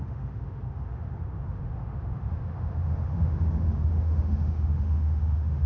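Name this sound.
vehicle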